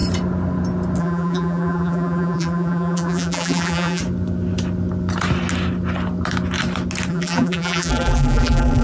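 Light clicks and taps of wooden chopsticks against a plastic food tub as glass noodles are stirred into the broth, with soft handling of the containers, over a steady low hum.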